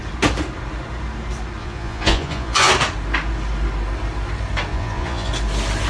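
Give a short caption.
Knocks and clatter of a refrigerator being rummaged and its door shut.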